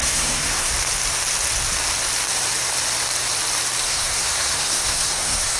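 Beef burger patties and bacon sizzling on a Blackstone flat-top griddle: a steady, even hiss.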